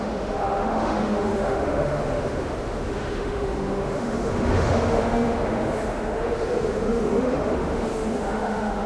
Bismarckstraße, Universität Mannheim, Deutschland - Universität Mannheim, Empfangshalle
Empfangshalle, Menschen, Gespräch, Schritte, Hall
Baden-Württemberg, Deutschland, 4 June 2022